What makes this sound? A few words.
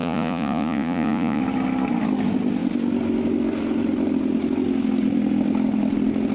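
outboard motor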